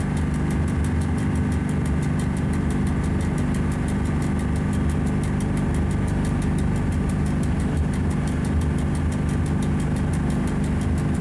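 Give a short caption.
Steady running drone of a locomotive heard from inside the driver's cab while the train moves along the track: a constant low hum made of several unchanging tones.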